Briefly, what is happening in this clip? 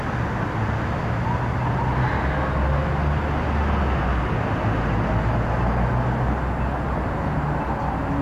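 Street traffic.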